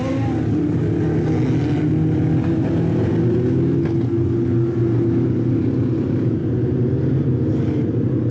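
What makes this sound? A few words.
race cars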